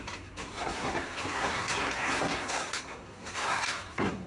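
Cardboard shipping box and plastic wrapping rustling and knocking as a bicycle suspension fork is pulled out of its packaging, with a sharper knock about four seconds in.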